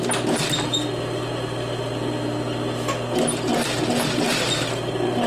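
Industrial single-needle sewing machine topstitching fabric: its motor hums steadily while the needle runs in two short bursts of even stitching, with a pause of hum alone in the middle.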